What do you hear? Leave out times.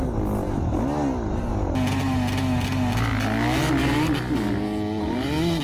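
Motocross bike engines revving, their pitch rising and falling over and over as the throttle is worked on the dirt track.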